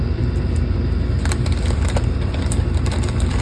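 A small plastic bag of board-game follower pieces crinkling and the pieces clicking against each other as the bag is handled and opened, a few brief crackles and clicks over a steady low hum.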